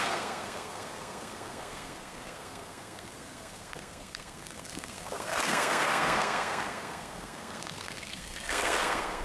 Soundscapes > Nature
Gentle waves with pebbles moving
Gentle waves lapping on shore. Small pebbles are moving as the waves die out on the beach.
sea, gentle, waves, shifting